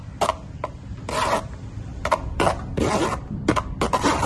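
A spoon scraping against a stainless steel mesh strainer in short, irregular strokes, pushing thick mango pulp through the mesh to hold back the fibres.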